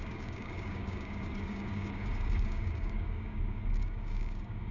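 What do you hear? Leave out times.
Peugeot 208 GTi's turbocharged 1.6-litre four-cylinder engine under way at lap pace, heard from inside the cabin as a low rumble that rises and falls through the corners.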